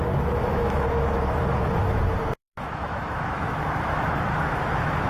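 Steady traffic noise from Interstate 81: a dense low rumble of passing vehicles with a held droning note in the first half. The sound cuts out for a moment about two and a half seconds in, then the traffic noise carries on.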